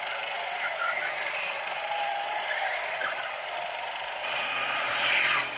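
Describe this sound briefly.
Several go-kart engines running as the karts lap the track, with wavering engine notes.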